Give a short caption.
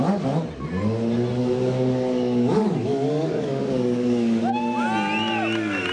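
Stunt motorcycle engine revved up and down over and over while the rider pulls wheelies and slides the bike.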